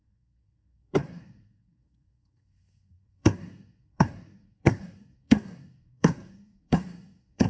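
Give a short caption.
Rubber mallet knocking down the raised end joint of a Supercore click-lock floor tile so the joint locks flat. There are about a dozen sharp knocks.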